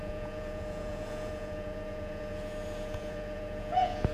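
Egg incubator running with a steady hum made of several fixed tones. Near the end there is a brief short sound, then a single click.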